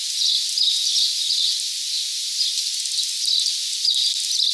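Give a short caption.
European greenfinch cracking sunflower seeds, giving scattered sharp clicks, over many short, high chirps of small birds.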